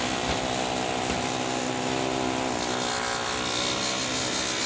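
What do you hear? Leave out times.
A motor-driven machine running steadily under a loud wide hiss, its pitch drifting a little, with a few sharp knocks.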